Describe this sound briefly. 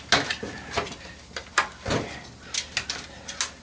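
A dozen or so irregular sharp clicks and snaps: cutters snipping wires and the plastic and metal parts of a CRT monitor's chassis knocking as its circuit board is worked loose.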